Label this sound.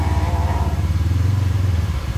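vehicle engine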